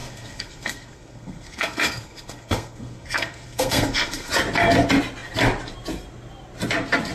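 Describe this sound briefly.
ROCK CLOUD ultralight aluminum folding camp table being taken down by hand: its fabric top rustling and its aluminum frame poles clicking and knocking as the frame is folded. The clicks come irregularly.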